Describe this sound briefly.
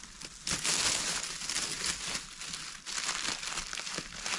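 Dry forest floor litter and undergrowth crunching and rustling underfoot and in the hands, in irregular crinkly bursts.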